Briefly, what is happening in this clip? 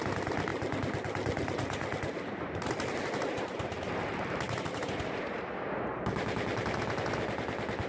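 Many machine guns firing at once in a continuous barrage, shots overlapping so thickly that there is no break between bursts.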